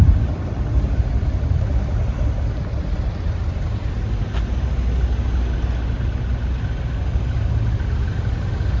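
A steady low engine rumble, like a diesel idling somewhere in the yard, with a brief low thump right at the start.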